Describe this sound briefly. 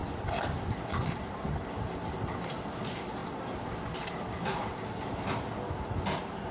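Paper-covered cardboard gift box being opened by hand: paper and card rustling and scraping, with several sharp clicks and knocks.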